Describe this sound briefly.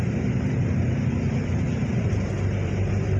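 Steady low drone of a bus engine with road noise, heard from inside the moving bus.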